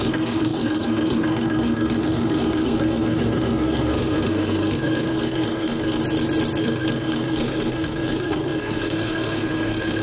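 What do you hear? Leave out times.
Diesel injection pump test bench driving a VE rotary injection pump: a steady mechanical whine with a strong high hiss, as fuel is pumped through the test nozzles into the measuring cylinders. The tone shifts a few times.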